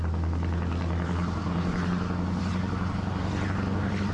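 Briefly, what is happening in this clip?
Scania R580's 16.4-litre V8 diesel running steadily under way with its exhaust flap open, a deep, even drone heard from inside the cab.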